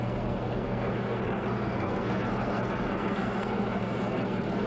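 Flatbed rollback tow truck's engine idling, a steady low hum.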